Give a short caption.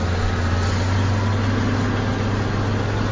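Heavy engine running unevenly, like a truck or digger.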